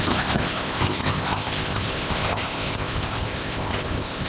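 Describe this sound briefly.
Storm wind and heavy rain.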